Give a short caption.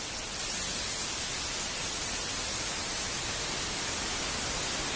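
Pink noise test signal at −6 dB from a Burosch AVEC reference test pattern: a steady, even hiss across all pitches. It is played speaker by speaker as a 5.1 surround channel check.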